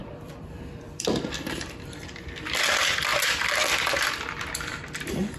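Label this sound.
knife cutting fruit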